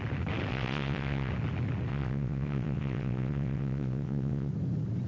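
Continuous low rumbling roar of an atomic bomb blast on an old film soundtrack. It holds steady, with a brighter hiss on top in the first second or so that then thins out.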